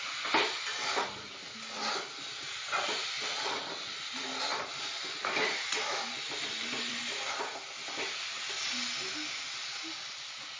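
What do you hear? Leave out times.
Chopped vegetables sizzling in oil in a steel wok, the frying stage before water is added.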